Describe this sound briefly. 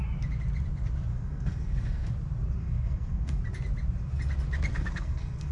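Small birds chirping in short bursts, with wings flapping and sharp clicks as a bird flies in and lands at a hanging feeder, over a steady low rumble.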